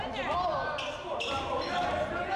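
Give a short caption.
Indoor basketball game on a hardwood gym floor: the ball bouncing and dribbling, sneakers squeaking, and voices calling out, all echoing in the hall.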